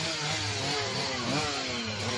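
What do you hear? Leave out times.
Small engine revving up and down several times over a steady hum, with a hiss.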